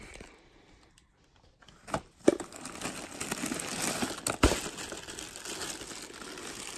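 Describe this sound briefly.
Plastic packaging crinkling and rustling as items are handled and shifted in a woven straw basket, with a few sharp knocks among them.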